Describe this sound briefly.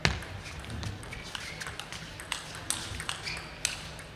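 Table tennis rallies: a ball clicking sharply off the bats and table in quick runs of hits, with short pauses between points.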